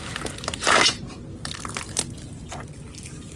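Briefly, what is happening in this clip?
Thick wood glue slime being kneaded, folded and pressed by hand: soft squishing and crackling as it stretches and folds, broken by several sharp pops.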